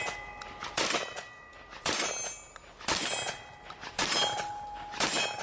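Remington V3 TAC-13 12-gauge semi-automatic firing six rounds, about one a second: three bird-shot loads, then three heavier-recoiling Federal Hybrid 5-shot loads. A ringing tone lingers after several of the shots, as steel targets are hit.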